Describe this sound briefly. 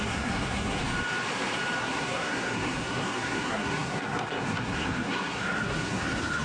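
Dump truck's reversing alarm beeping in an even repeating pattern over the steady running of heavy diesel machinery.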